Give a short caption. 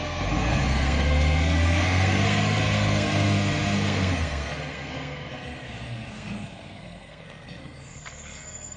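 Recycling truck's diesel engine idling, with several short sharp air-brake releases.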